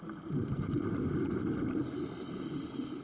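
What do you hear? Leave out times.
Scuba regulator breathing underwater.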